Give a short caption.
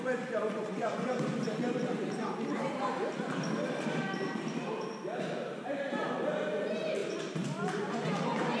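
A basketball dribbled and bouncing on a sports-hall floor, with boys' voices calling and shouting over it, all echoing in the large hall.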